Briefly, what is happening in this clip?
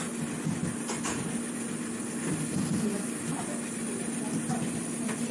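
Hot-air rework gun blowing steadily with a constant hum while it heats a smartphone's back cover to soften the adhesive.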